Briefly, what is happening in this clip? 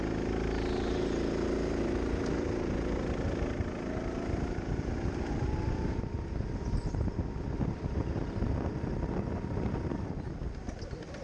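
Go-kart motor under the driver's seat, pitch rising as the kart accelerates down the straights and dropping as it lifts off for the corners, several times over.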